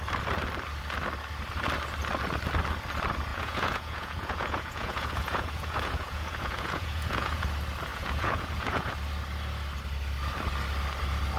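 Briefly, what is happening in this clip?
Off-road vehicle driving slowly over a rough dirt two-track: a steady low engine drone under a rushing noise from wind and tyres, with frequent small knocks and rattles as it goes over bumps.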